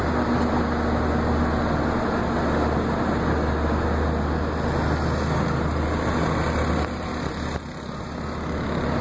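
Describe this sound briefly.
Steady engine drone and road noise from inside a moving vehicle, with the rushing noise swelling and easing a few times.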